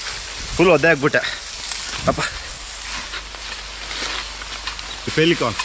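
Steady hiss of water spray from a tripod-mounted rain-gun sprinkler running, with a man talking in short bursts over it.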